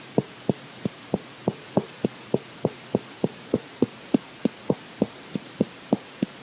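A steady series of short, light taps, about three a second, some louder than others.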